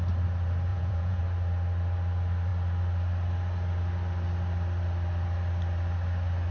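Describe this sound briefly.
Bobcat S130 skid-steer loader's diesel engine running steadily as it works snow.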